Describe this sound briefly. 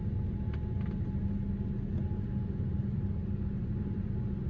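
Steady cabin roar of a Boeing 787 in its climb after takeoff, engine and airflow noise heard from a window seat over the wing.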